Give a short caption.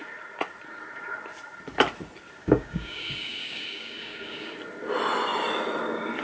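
A deck of tarot cards being shuffled by hand.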